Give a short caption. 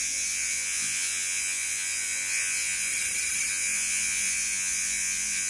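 Electric angle grinder with a cutting disc running steadily while cutting along a concrete edge: a continuous high-pitched grinding hiss.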